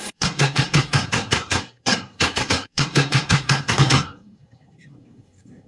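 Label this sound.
knocking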